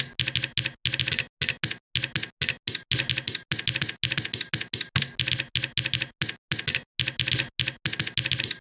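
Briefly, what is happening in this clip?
Typing on a computer keyboard.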